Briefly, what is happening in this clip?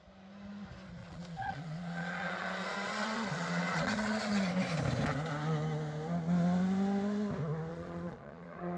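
Rally car engine revving hard and shifting, its pitch repeatedly climbing and dropping with each gear change.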